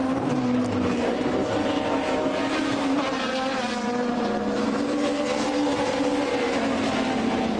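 Several racing car engines running at once, a steady loud drone whose pitches waver and glide a little up and down.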